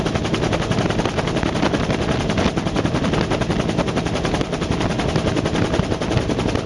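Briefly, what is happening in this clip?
Helicopter noise heard from inside the cabin: the engine and rotor run steadily with a fast, even chop.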